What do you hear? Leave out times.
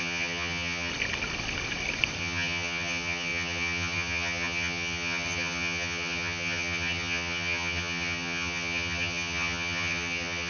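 Shallow creek water trickling over rocks, with a steady high-pitched tone running underneath.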